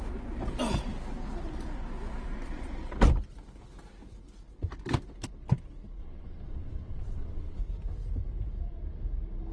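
Car wash's motorised roll-up door opening, a rushing whir that ends in a loud thump about three seconds in, followed by a few lighter clicks. A car engine idles low underneath, heard from inside the cabin.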